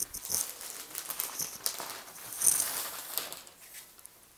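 Silk stole being handled and moved about, an uneven rustling and crinkling with its loudest flurry a little before the middle, then dying down to a hush.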